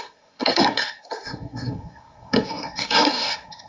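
Handling noise from taking apart a laptop: a sharp plastic click about two-thirds of a second in, a few light ticks, then two short scraping rubs as a small screwdriver is worked against the plastic hinge housing.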